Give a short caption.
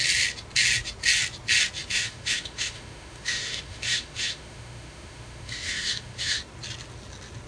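Vintage Henckels 415 straight razor scraping through lathered stubble on the cheek: runs of short, quick, high rasping strokes with pauses between runs. The edge is one its owner honed himself and judges could have been sharper.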